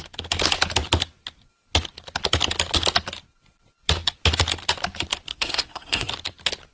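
Typing on a computer keyboard: three runs of quick key clicks with short pauses between them.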